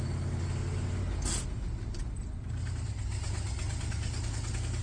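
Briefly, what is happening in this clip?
1975 Chevrolet C65 truck's engine running steadily while the truck drives, heard from inside the cab.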